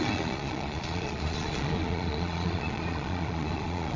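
Wheel loader's diesel engine running steadily as the machine maneuvers at a coke pile: a low drone under a noisy wash.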